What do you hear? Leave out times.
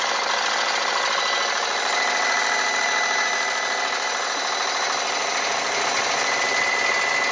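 Wilesco D32 model steam engine running steadily on live steam, a fast, even mechanical whirr.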